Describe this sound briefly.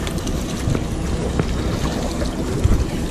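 Small fishing boat at sea: a steady low rumble with water washing against the hull, and a few light knocks on deck.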